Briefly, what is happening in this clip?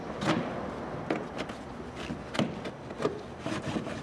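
Trunk trim clips and carpeted side liner of a Mazda Miata NB being worked loose by hand: scattered sharp clicks and knocks among rubbing and scraping of the trim, with a handful of louder snaps.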